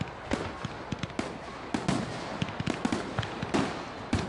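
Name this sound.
fireworks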